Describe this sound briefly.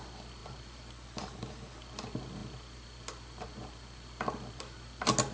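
Irregular small metallic clicks and ticks of a hook pick and tension wrench working the pins of a Eurospec lock cylinder.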